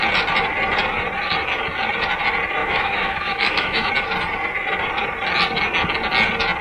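Double-zero roulette wheel spinning: a faint, steady rolling rumble.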